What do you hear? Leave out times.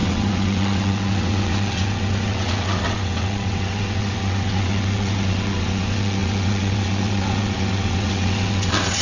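A steady low engine or machine hum.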